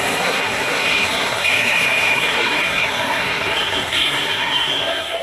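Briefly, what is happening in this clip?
Street tram running along its rails.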